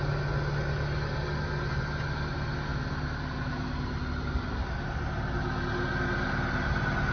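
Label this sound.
truck engine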